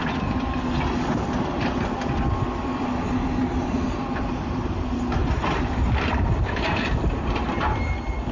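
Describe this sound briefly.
Diesel engine of a tracked excavator running steadily, with irregular metallic clanks and knocks from the machine working.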